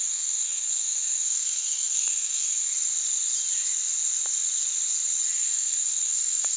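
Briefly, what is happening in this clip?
Steady high-pitched drone of a forest insect chorus.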